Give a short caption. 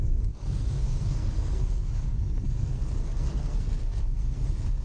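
Road and wind noise from a moving vehicle: a heavy, steady low rumble.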